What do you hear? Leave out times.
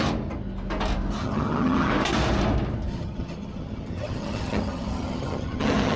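Potato harvester's discharge elevator running with a continuous mechanical rattle as it unloads potatoes into a tandem tipping trailer.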